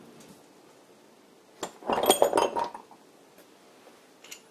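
Small steel lathe tools clinking and rattling against each other as they are handled in a wooden tool drawer: a short cluster of clinks about two seconds in, then a single light tick near the end.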